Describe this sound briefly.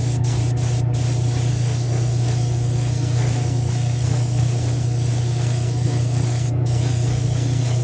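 Airbrush spraying paint.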